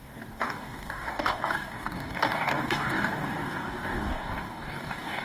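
Time-trial racing bicycles passing close by: a low rushing tyre noise that swells and fades, with several sharp clicks in the first half.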